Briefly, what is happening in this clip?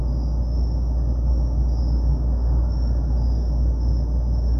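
Steady background noise: a strong low hum with a faint high-pitched trill pulsing evenly above it, like an insect's chirping.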